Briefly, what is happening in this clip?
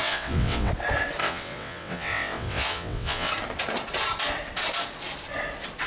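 Irregular knocks and clacks of wooden battens and boards being handled and pushed against a timber wall, about a dozen sharp knocks.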